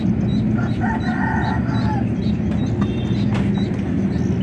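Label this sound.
rooster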